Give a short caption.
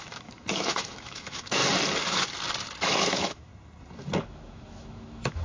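Hands rummaging in a cooler of ice, the ice shifting and a plastic bag crinkling in a run of bursts.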